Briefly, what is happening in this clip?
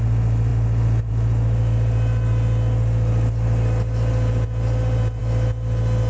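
Bobcat skid-steer loader's engine running steadily, heard loud from inside the cab while the machine works.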